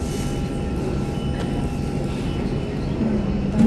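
Steady low rumble and hiss of an underground metro platform, with a faint steady hum of a few tones.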